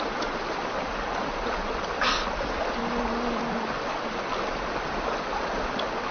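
Steady rushing of a forest stream, with a brief louder splash-like burst about two seconds in.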